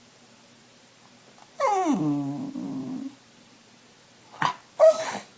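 Miniature schnauzer vocalising: a whine of about a second and a half that slides down in pitch into a low grumble, then a short sharp sound and a single brief bark, the loudest sound.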